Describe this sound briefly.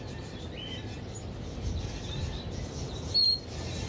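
Small aviary birds chirping and twittering in many quick, overlapping calls over a steady low background noise.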